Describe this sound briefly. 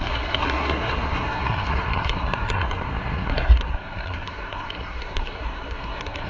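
Motorcycle riding on a wet city street in the rain: the engine running under wind buffeting on the microphone and tyre hiss on the wet road, with scattered ticks of raindrops hitting the camera.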